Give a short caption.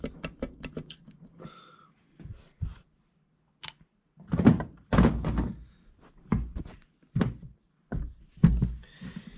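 Hand tools and loose metal engine parts being handled on a workbench: scattered clicks and light clinks, with several louder dull thuds.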